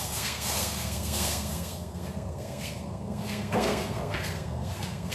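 Paint roller on an extension pole being rolled over a freshly painted interior wall in a run of repeated swishing strokes, louder in the first two seconds and quieter after. One brief, louder bump comes just before four seconds in.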